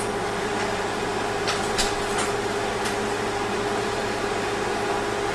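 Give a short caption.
A steady hum with a faint steady tone, like room tone.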